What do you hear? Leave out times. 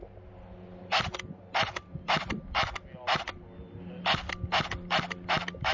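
Airsoft gun firing single shots: one sharp crack.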